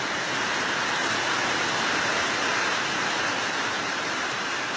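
Loud, steady rush of muddy floodwater pouring down a road as a torrent in heavy rain.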